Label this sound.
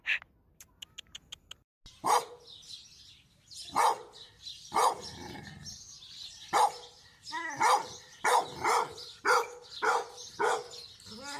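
dog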